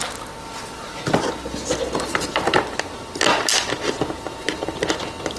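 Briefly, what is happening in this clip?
Scattered light clicks, scrapes and knocks of hard plastic parts and small screws being handled as a plastic bracket is pressed into a car's plastic front bumper cover.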